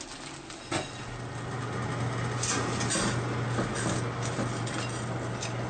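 Dry spaghetti being lowered into a stainless steel pot of hot water, with a few light clicks and taps against the pot, over a low steady kitchen hum that starts about a second in.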